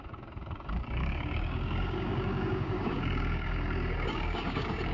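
Mahindra 415 DI tractor's diesel engine running, growing sharply louder about a second in and then running steadily.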